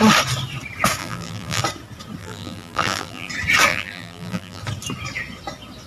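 Scattered rustles and light knocks as leafy drumstick (moringa) branches are shaken and handled against a woven bamboo tray, a few sharp strokes about a second apart.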